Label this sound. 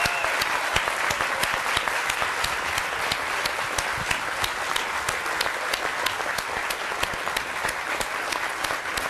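applause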